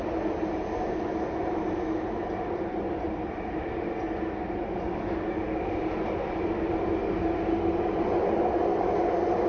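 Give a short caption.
SMRT C830C Alstom metro train running between stations, heard from inside the car.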